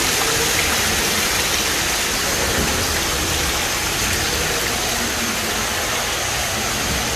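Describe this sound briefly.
Steady rushing hiss with a low hum underneath, the running ambience of an indoor boat ride gliding along its water channel.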